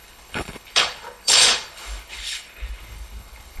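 A metal spoon knocks once against a frying pan about a second in, then scrapes briefly across it, followed by fainter rubbing and a light click near the end.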